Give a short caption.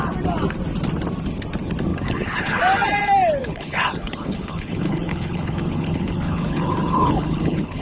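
Bulls' hooves clattering on a paved road as a pair of racing bullocks pull a flatbed wooden cart at speed, over a steady low hum.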